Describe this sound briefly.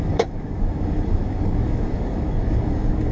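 Car driving on a wet road: steady low rumble of tyres and engine.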